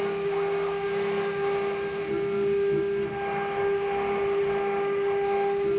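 Multi-head CNC router with Changsheng spindles running and engraving a board with fine bits: a steady, loud, high whine over the hiss of cutting.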